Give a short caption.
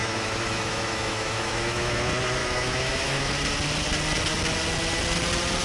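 Racing kart engine heard from an onboard camera on the kart, running at speed with its pitch slowly rising and easing off, over a steady hiss.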